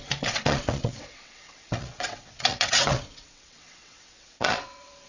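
Sheet-steel cover of a PC power supply being worked loose and lifted off the chassis: a run of metal clicks and rattles, a second cluster about halfway through, then one sharp clank near the end that rings briefly.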